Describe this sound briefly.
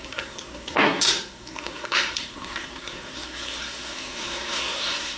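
Close-up mukbang eating sounds of braised pig feet: wet chewing and mouth smacking as the soft, fall-off-the-bone meat is eaten with the fingers.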